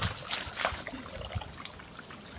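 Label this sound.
water splashing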